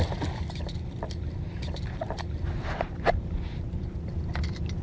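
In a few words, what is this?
fish splashing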